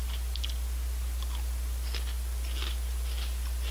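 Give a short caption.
Crunching and chewing of Honey Tong Tong potato chips: a scattered run of short, crisp crunches. A steady low hum lies underneath.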